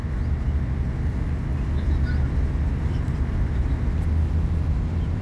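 Steady low outdoor background rumble, with faint distant voices about halfway through.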